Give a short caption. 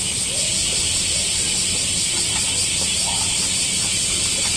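Chorus of summer cicadas: a steady, high-pitched shrill drone that does not let up, over a low steady hum.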